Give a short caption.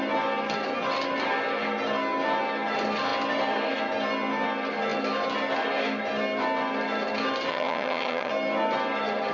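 A ring of church bells (tenor 8-3-3 cwt) being rung down in peal: the bells strike one after another in continuous, steady rounds as they are lowered together, heard from the ringing chamber below.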